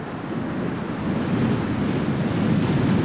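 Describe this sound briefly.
Airbus A350-900 landing, with the continuous roar of its Rolls-Royce Trent XWB turbofans and an engine whine that falls slowly in pitch as it passes.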